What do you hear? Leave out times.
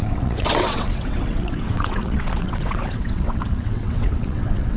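Outdoor waterside ambience: wind rumbling on the microphone and small water splashes and lapping against a rocky shore.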